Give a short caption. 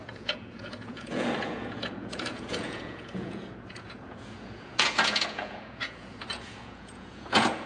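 Steel bolts, nuts and washers clinking and clanking against the heavy steel of a bulldozer's limb-riser mount as it is unbolted by hand. There are scattered light clicks and a few sharper metal clanks.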